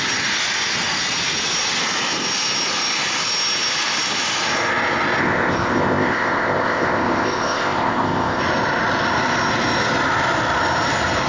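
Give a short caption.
Business-jet turbofans running with a steady high whine.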